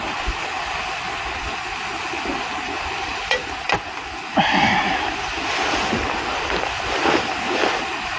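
A beer can set down on a small camp table: two sharp knocks about half a second apart. Then the crinkle and rustle of a plastic food packet being torn open for a few seconds, over a steady background hiss.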